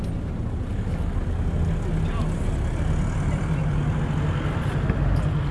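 Street traffic: a steady low engine rumble from road vehicles, with faint voices of passers-by.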